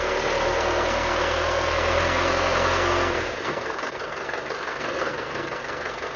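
Ford Transit 2.5DI four-cylinder diesel engine under light throttle as the van drives up onto wheel ramps. About three and a half seconds in, the revs drop back and it runs on at idle.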